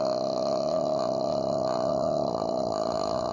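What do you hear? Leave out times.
A man's voice imitating vocal fry.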